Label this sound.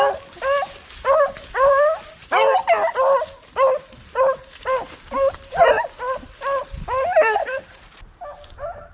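dogs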